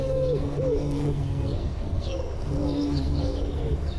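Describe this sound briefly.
Pigeons or doves cooing in repeated runs of several low notes, with small songbirds giving short, high chirps over them.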